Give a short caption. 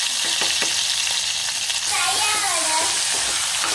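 Sliced onions and curry leaves sizzling in hot oil in an aluminium pressure cooker as they are fried, with a metal spoon stirring and scraping against the pot.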